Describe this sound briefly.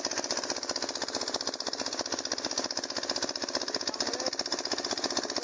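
Heavy water gushing from a tube-well outlet pipe and splashing into a concrete tank, with a fast, steady mechanical knocking underneath.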